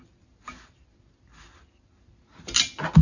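A few faint clicks of a screwdriver working a small screw, then a quick cluster of metal knocks and rattles as rifle chassis parts are handled and fitted together, loudest a little past two and a half seconds in.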